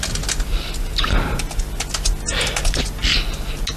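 Typing on a computer keyboard: quiet, irregular keystroke clicks.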